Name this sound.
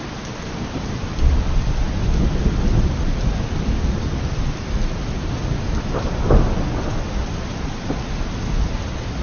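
thunderstorm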